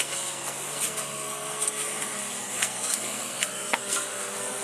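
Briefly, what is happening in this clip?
Small engine running steadily, its pitch wavering slightly, with scattered sharp clicks over it.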